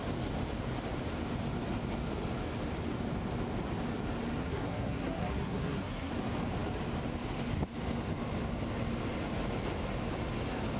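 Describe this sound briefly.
Shinkansen train running along an elevated viaduct.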